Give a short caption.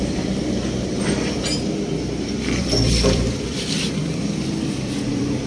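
Engine of a small compactor roller running steadily, a low even hum, with a few light clicks and short high squeaks over it.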